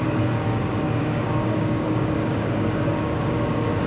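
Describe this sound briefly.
Versatile 210 Nemesis tractor's diesel engine running as the tractor is driven around and backed up close.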